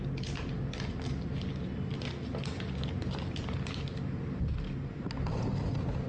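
Paper butter wrapper crinkling and tearing as it is peeled off a block of butter, with a thud about four and a half seconds in as the block goes into a glass bowl. A steady low hum runs underneath.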